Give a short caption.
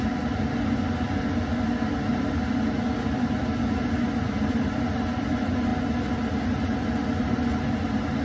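Steady hum of a fan or small motor: several steady tones over a low rumble that does not change.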